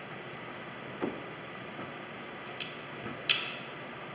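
A few separate wooden knocks and clicks as slatted wooden cockpit bench boards are handled and set into place, the sharpest click about three and a half seconds in.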